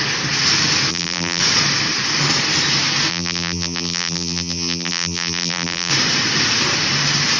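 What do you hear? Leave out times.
Packaging machinery running: a steady mechanical hiss with a low hum underneath.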